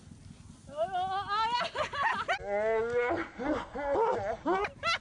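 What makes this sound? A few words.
people laughing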